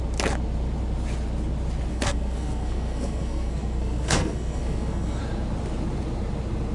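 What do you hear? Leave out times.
Semi truck's diesel engine idling, a steady low hum heard inside the cab. A few sharp clicks and knocks of cups and a lid being handled sound over it.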